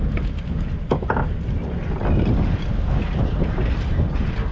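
Fishing boat at sea: a steady low rumble of the boat with wind buffeting the microphone, and a few knocks about a second in.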